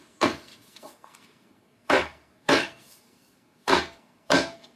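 A stack of about fifty paper sheets with a cardboard backing knocked edge-down on a hard surface to jog the pages even: five sharp knocks, mostly in pairs about half a second apart.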